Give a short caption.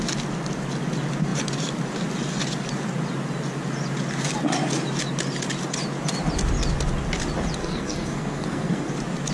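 Scattered light clicks and crackles from sticks prodding a foil-wrapped fish on the embers of a small wood fire in a ring of stones, over a faint steady background.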